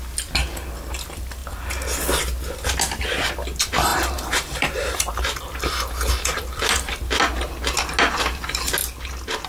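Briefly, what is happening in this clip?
Spoons and chopsticks clicking and clinking against bowls and side-dish plates during a meal of spicy yukgaejang, with chewing in between.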